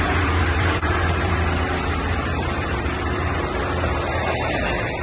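A large SUV's engine idling close by, a steady low hum with traffic noise around it. There is one brief knock about a second in.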